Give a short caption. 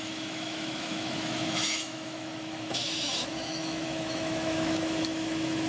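Metal-cutting machine trimming aluminium furniture-handle blanks: a steady motor hum throughout.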